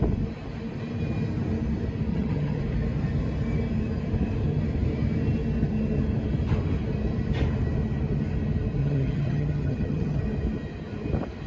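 Covered grain hopper cars of a Canadian Pacific freight train rolling past: a steady rumble of steel wheels on the rails, with a few sharp clicks and knocks, two of them about six and a half seconds in and one more near the end.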